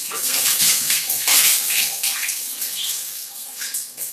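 Water poured from a plastic pitcher splashing over a person's head and onto the floor of a tiled shower. It surges near the start and again about one and a half seconds in, then dies down.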